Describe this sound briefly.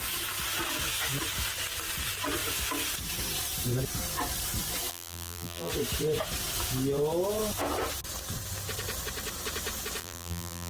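Beef eye of round steak slices sizzling steadily on a hot electric indoor grill.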